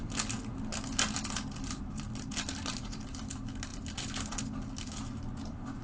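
Foil trading-card pack wrapper crinkling in the hands, then a stack of cards being handled, in faint scattered rustles and clicks over a steady low hum.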